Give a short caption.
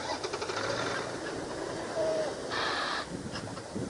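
Birds calling.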